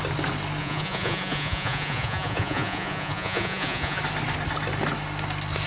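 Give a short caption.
Small glass vial filling, stoppering and capping machine running.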